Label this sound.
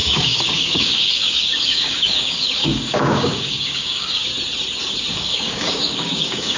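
chicks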